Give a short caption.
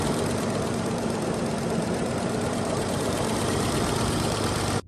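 Cummins 6.7 inline-six turbodiesel running steadily with its valve cover off, just after its exhaust valve lash was set and a fallen rocker refitted.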